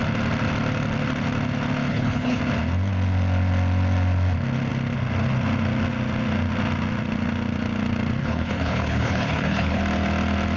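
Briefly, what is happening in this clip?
Yamaha WR250R's single-cylinder four-stroke engine running under way on a gravel road, its pitch dipping and stepping up several times with throttle and gear changes, over a steady rush of wind noise.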